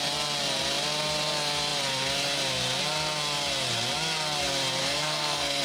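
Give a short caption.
Chainsaw cutting into wood, its engine pitch rising and falling constantly as the chain bites and eases off.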